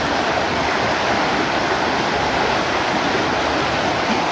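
A fast-flowing river running past, a steady rush of moving water with no breaks.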